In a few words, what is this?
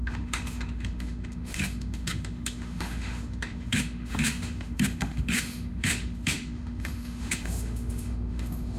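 clicks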